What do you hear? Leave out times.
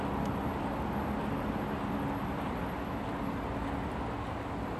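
Steady outdoor background rumble, with a low hum that fades in and out.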